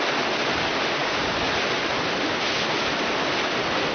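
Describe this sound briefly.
Sea water rushing and splashing along the hull of a sailing Leopard 45 catamaran, with wind buffeting the microphone.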